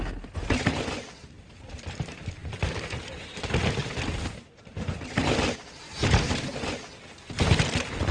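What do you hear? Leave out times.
Full-suspension mountain bike ridden fast on a forest dirt trail: tyres crunching and skidding over dirt, stones and leaf litter, broken by sharp cracks and knocks over bumps. The noise swells and fades again and again as the bike passes.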